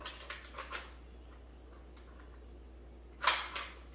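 Mossberg 715T .22 LR semi-automatic rifle being handled to clear a hollow-point round jammed in a failure to feed: a few light clicks about a quarter second in, then two sharp clacks near the end, the second the loudest.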